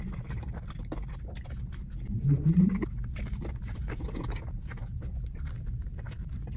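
Close-up eating sounds: biting and chewing a fried chicken sandwich, with many small wet mouth clicks. About two and a half seconds in there is a short rising 'mm'-like voiced sound, and a steady low hum runs underneath.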